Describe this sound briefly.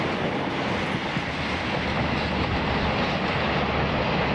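A Class 66 diesel locomotive hauling a freight train of empty flat wagons approaches and passes.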